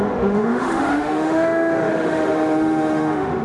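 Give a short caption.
Pro 2 off-road race truck's V8 revving up and down over and over while it drifts.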